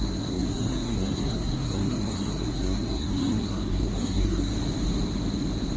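EN63B electric multiple unit running past, a steady rumble with a constant high whine over it.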